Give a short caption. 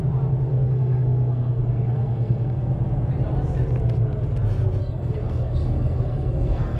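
Cabin of a 2008 New Flyer D35LF transit bus under way, with the Cummins ISL diesel's loud, steady low rumble filling the interior (very rumbly). Fainter tones above the rumble drift slowly down and back up in pitch.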